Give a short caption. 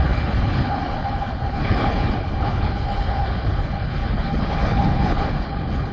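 Wind rushing over the microphone and a 2022 Kawasaki ZX-10R's inline-four engine running at a steady high road speed. A steady tone holds its pitch over the roar.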